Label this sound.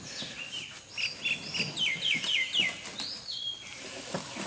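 bird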